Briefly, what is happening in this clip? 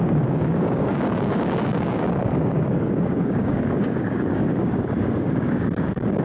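Steady, loud rush of wind on the microphone with tyre and road noise from a car driving at speed.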